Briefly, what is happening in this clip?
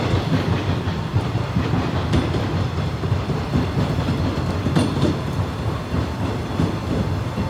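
JR 415 series 100-subseries electric multiple unit drawing into a station: a steady low wheel-and-rail rumble broken by a few sharp clacks as its wheels pass over rail joints.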